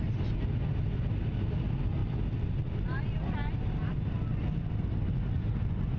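Steady low rumble inside the passenger cabin of a Boeing 757 airliner on final approach: engine and airflow noise at an even level throughout.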